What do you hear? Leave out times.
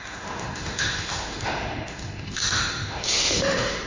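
Irregular small clicks and taps from a young macaque eating sunflower seeds, cracking the shells and handling the small seed dish.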